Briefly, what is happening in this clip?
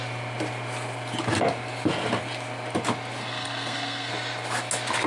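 Scattered sharp clicks and light knocks of metal parts and a tube radio chassis being handled on a wooden bench.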